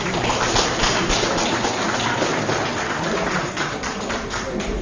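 Audience applauding, a dense patter of many hands clapping that thins a little near the end.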